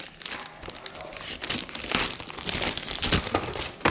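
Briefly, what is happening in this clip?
Clear plastic film wrapping crinkling and rustling as wall picture frames are handled and pulled out of it, with a few sharp knocks of the frames being handled.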